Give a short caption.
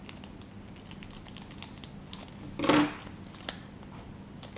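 Foil trading-card pack wrappers crinkling and tearing, with cards rustling and clicking as they are handled.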